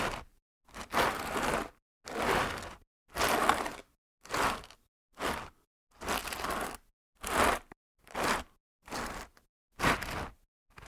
Sound effects > Objects / House appliances
Sliding cork on concrete
A sheet of cork sliding on concrete